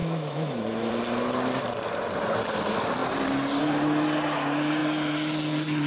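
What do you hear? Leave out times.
Volkswagen Fun Cup race car's engine revving hard through a cone slalom, held at high revs in three long loud stretches with the revs dipping and rising again between them as the driver lifts and blips the throttle, with tyre squeal.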